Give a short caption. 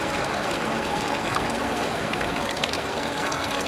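Water running from the two spouts of a stone wall fountain and splashing into its stone basin, a steady trickle.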